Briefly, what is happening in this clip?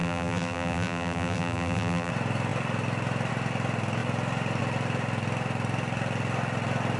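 Small engine running steadily.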